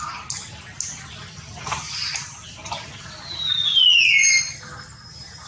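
A bird's whistled call, falling steadily in pitch over about a second, comes in about three and a half seconds in and is the loudest sound. Faint higher chirps sound around it, and a few sharp clicks come near the start.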